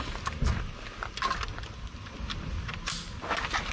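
A scoped bolt-action rifle and its sling being handled: a series of small, irregular clicks and knocks, with one sharper click about three seconds in.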